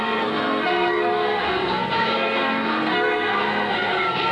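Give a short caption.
Church bells rung in changes by a band of ringers pulling the bell ropes: a steady, unbroken run of bell strokes following one another in quick succession.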